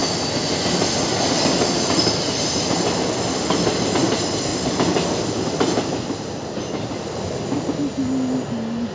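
Commuter train rolling past on a curve: the steady rumble of the cars under a thin, high wheel squeal, with a few rail clacks. It grows quieter over the last few seconds as the train draws away.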